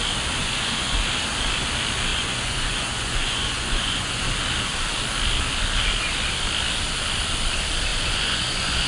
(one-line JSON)
{"title": "桃米巷, 桃米里, Puli Township - Walking on the road", "date": "2015-09-03 21:11:00", "description": "Walking on the road, Frogs chirping, Insects called, Traffic Sound", "latitude": "23.94", "longitude": "120.93", "altitude": "466", "timezone": "Asia/Taipei"}